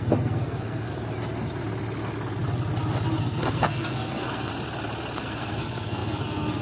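John Deere tractor's diesel engine running steadily under load as it pulls a trailer heaped with stones over rough ground. A single sharp knock comes about four seconds in.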